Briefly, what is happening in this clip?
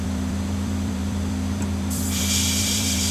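Airbrush spraying lure paint in three spells of high-pitched hiss.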